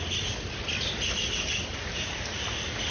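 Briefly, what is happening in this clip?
Steady rain falling on foliage, roofs and floodwater.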